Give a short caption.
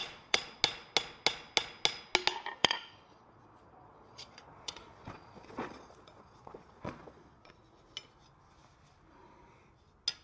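Hand hammer forging iron on a steel anvil.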